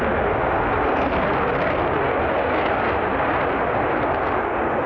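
Spanish F-18C Hornet fighter's twin jet engines heard as loud, steady jet noise during a flying display.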